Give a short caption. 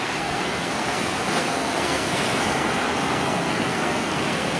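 Ocean surf breaking and washing against a rocky shore, a continuous rushing wash with wind buffeting the microphone.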